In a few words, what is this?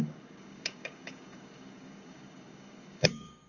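hammer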